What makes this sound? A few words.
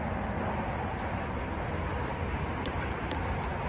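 cordless drill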